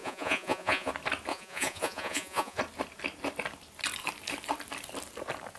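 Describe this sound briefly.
Biting and chewing of a crispy fried chicken drumstick dipped in creamy sauce: the battered coating crunches and crackles over and over.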